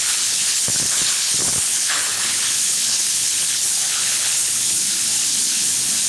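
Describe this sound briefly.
Spray gun running on compressed air, hissing steadily as it sprays spray-on chrome onto a motorcycle fuel tank, with a few short knocks along the way.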